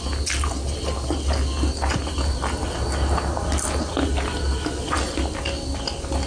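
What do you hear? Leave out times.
Chewing and slurping of spicy instant noodles.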